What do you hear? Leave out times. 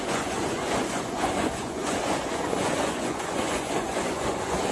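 Plastic snow sled sliding down a packed snow slope: a steady rushing scrape of the sled over the snow, mixed with wind on the microphone.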